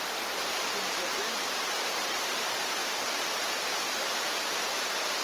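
Fast mountain stream rushing over rocks in small cascades: a loud, steady rush of water with no let-up.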